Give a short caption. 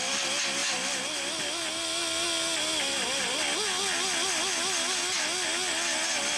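8-inch orbital sander with 40-grit paper grinding down short-strand fibreglass body filler.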